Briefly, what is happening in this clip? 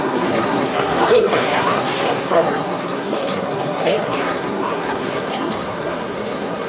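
Inside a King Long KLQ6116G city bus on the move: steady engine and road noise with cabin rattles, and indistinct passenger voices.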